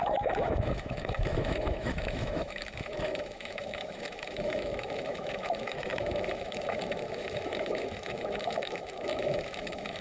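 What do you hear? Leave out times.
Water heard through an underwater camera housing while snorkelling: muffled gurgling and sloshing.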